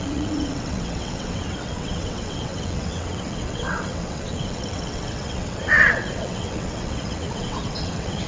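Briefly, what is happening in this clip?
Wetland field ambience: steady high insect chirring, with scattered calls of unseen birds.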